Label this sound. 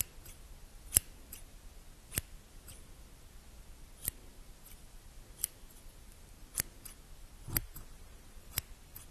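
ASMR snipping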